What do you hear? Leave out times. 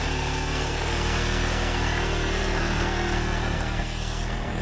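Arctic Cat 700 ATV engine revving up and down over and over as the quad is ridden through mud.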